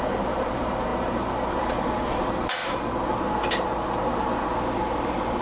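Steady low hum and hiss, broken by a sharp metallic click about two and a half seconds in and a lighter click a second later: kitchen utensils (tongs, then a spatula) knocking against a stainless steel pot of near-boiling water.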